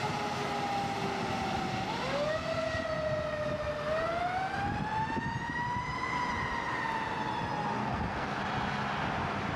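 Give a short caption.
Fire engine siren winding slowly down in pitch and being spun back up several times, the slow coast-down of a mechanical siren.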